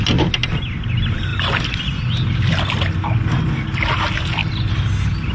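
Water splashing and sloshing close beside an aluminum boat's hull as a hooked fish is brought to the side, with a couple of sharp knocks near the start, over a steady low rumble.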